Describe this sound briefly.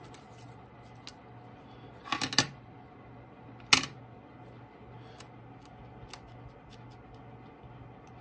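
Small craft tools handled on a desktop.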